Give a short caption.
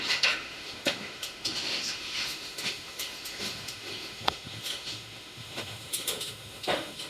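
Steel cooking pots and a wok being handled and stirred: irregular clinks, knocks and scrapes of metal, with a few sharper clanks.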